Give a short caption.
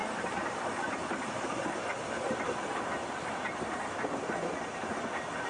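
Manx Electric Railway open crossbench electric tramcar running along the track: a steady rumble and hiss of wheels on rail, mixed with wind over the microphone on the open front platform.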